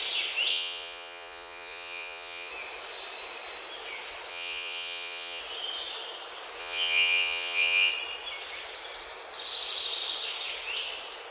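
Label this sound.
birds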